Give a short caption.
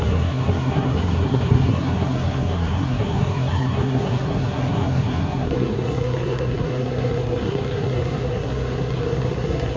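Narrowboat's diesel engine running steadily at cruising speed with an even low drone.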